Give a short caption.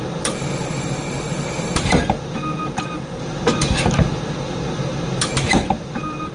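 Sunstone Ωmega PA 250i pulse arc micro welder firing a series of short welds that join a thin copper tab to stainless steel, heard as sharp snaps and clicks.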